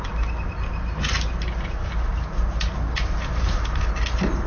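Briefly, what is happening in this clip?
Scattered light clicks and knocks of a wooden bird-feeder arm with metal fittings being handled and fitted.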